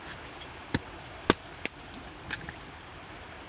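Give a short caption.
Coconut water poured from a freshly opened green coconut into a wok of blue crabs on a wood fire.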